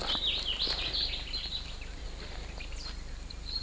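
Small birds chirping and twittering: a quick run of short, rising-and-falling high calls in the first second and a half, then fainter scattered calls over a steady faint high hiss.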